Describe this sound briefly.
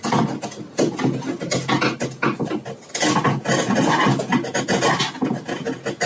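A hand chisel scraping and paring wood out of a groove in a laminated board, in many short, irregular strokes.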